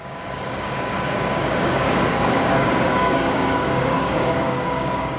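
Fendt 828 Vario tractor towing a loaded Perard manure spreader, driving past on a road: a steady engine hum mixed with tyre and running-gear noise. It swells in from silence, then fades out near the end.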